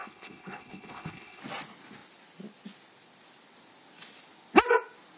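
A dog gives one loud bark in two quick parts near the end, after a few seconds of scattered softer sounds.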